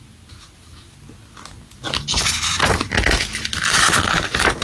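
A picture book's paper page being turned: paper rustling and crinkling that starts about two seconds in, with a few louder flaps and a sharp snap near the end.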